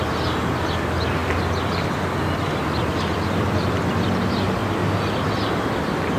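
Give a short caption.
Outdoor ambience: a steady low rumble with small birds chirping briefly here and there.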